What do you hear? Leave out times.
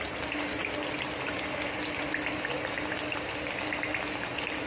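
Kajjikayalu (stuffed dough pastries) deep-frying in hot oil.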